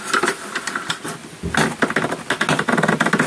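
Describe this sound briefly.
Irregular light clicks, taps and short rattles of a screwdriver and fingers working a wire lead off a terminal screw on a record player's motor drive assembly.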